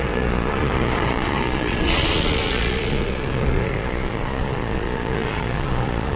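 Northern Class 170 Turbostar diesel multiple unit pulling away from the platform under power, with a steady engine hum. A burst of hiss comes about two seconds in.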